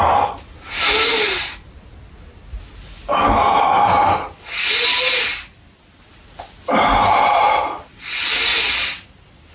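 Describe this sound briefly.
A man breathing hard with the effort of slow leg lifts.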